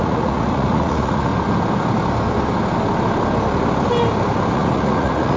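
Fire engine's diesel engine running as the pumper rolls slowly past, a steady low drone, with a short hiss about four seconds in.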